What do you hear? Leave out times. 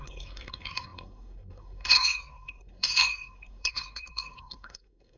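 Metal spoon stirring a thin sauce in a glass bowl: soft scraping and swirling.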